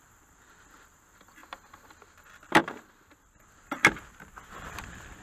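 Two sharp knocks, about a second and a half apart, as the Minn Kota trolling motor's shaft is handled in its mount on the plastic boat. After the second knock a steady low churning sets in as the electric trolling motor starts turning its propeller in the water.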